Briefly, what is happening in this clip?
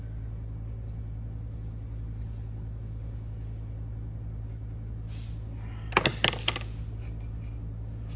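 Steady low hum of an electric pottery wheel running, with a few sharp knocks.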